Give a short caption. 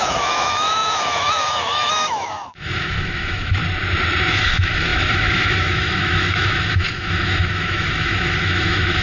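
Snowmobile engine running at high revs, its whine rising and falling with the throttle.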